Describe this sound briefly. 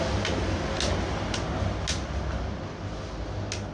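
Plastic screen bezel of an Asus X507U laptop being pressed onto the lid, its clips snapping into place in a string of sharp, irregular clicks over a steady low hum.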